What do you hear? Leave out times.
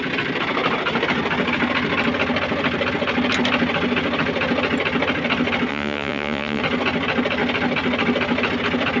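Fiat 480 tractor's three-cylinder diesel engine idling steadily, with a fast, even firing knock.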